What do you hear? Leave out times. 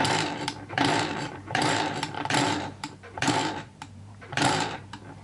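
Scratch-built half-beam electromagnet engine running slowly and unevenly.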